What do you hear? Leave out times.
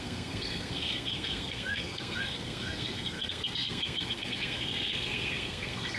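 Several birds calling at once: a dense chorus of short, high chirps and quick trills, over a faint steady low background noise.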